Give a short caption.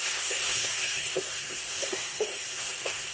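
Chopped tomato sizzling in hot mustard oil in a metal kadai.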